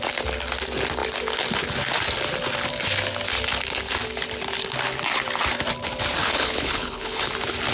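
Plastic bubble wrap crinkling and rustling as it is unwrapped by hand from a package, with irregular crackles throughout.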